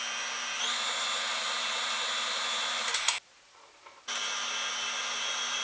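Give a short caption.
Tilt-head stand mixer's motor running with a steady whine as its dough hook kneads bread dough.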